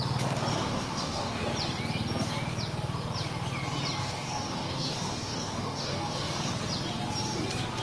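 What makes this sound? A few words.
ambience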